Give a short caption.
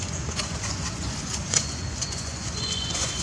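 Outdoor ambience.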